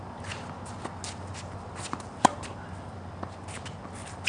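A tennis ball struck once by a racket, a sharp pock about halfway through. Sneakers scuff on the hard court, and a couple of lighter taps come near the end.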